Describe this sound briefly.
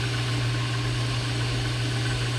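Milling machine running steadily, a narrow end mill cutting a groove along a red oak board: a constant motor hum with an even cutting noise over it.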